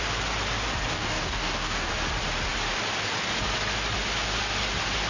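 Steady rushing hiss with an uneven low rumble underneath, which dips out briefly about halfway through.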